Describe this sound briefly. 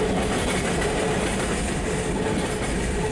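Freight train's boxcars and tank cars rolling past, a steady loud rumble with clickety-clack of the wheels on the rail, heard from inside a car.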